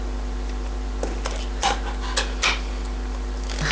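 Scissors working at stiff plastic packaging: a few small clicks, then three sharp snaps about one and a half to two and a half seconds in, over a steady low hum.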